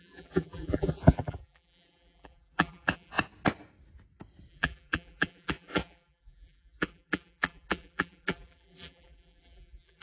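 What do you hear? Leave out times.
Farrier's hand tools working on a horse's shod hoof to take the horseshoe off.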